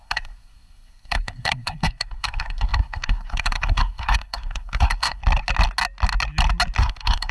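Worn action camera jostled while moving fast over a rough dirt path: a sharp knock just after the start, then from about a second and a half in a dense run of irregular rattles and knocks over a low rumble.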